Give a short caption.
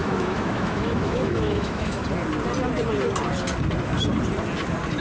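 Distant voices of players and onlookers carrying across an outdoor sports field.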